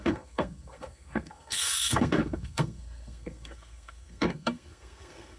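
Clicks and knocks from a car A/C refrigerant charging hose, gauge and can tap valve being handled and fitted, with a brief hiss of escaping refrigerant gas about one and a half seconds in.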